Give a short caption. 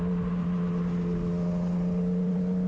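Yamaha MT-09's three-cylinder engine running through a loud exhaust under way in traffic. It holds a steady note that eases off and picks up again a few times.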